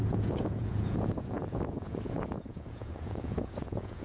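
Wind buffeting the microphone in uneven gusts, over the low drone of a motor yacht's engines running as it manoeuvres.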